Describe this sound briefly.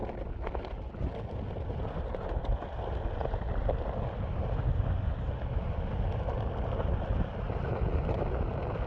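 Onewheel's tyre rolling over a gravel desert trail, a steady crunching gravel noise, with wind buffeting the action camera's microphone.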